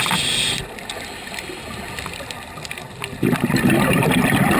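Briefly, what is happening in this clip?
Scuba diver breathing through a regulator underwater.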